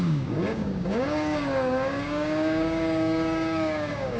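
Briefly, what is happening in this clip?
Suzuki GSX-R1000 inline-four engine revved hard several times at the drag-strip start line.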